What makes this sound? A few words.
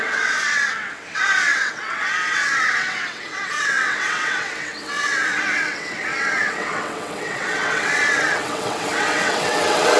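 crow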